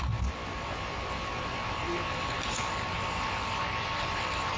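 Steady low microphone hiss with a faint constant tone, and a couple of soft computer keyboard key clicks a little past halfway as letters are typed.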